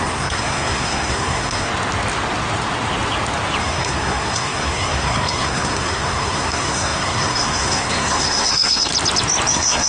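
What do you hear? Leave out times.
Steady rain with scattered ticks of falling drops. A bird sings three trills of rapid high notes over it.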